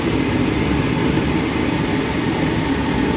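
Steady rushing noise from the stove while a frying pan piled with leafy greens sautés on the hob, even throughout with no separate pops or clatters.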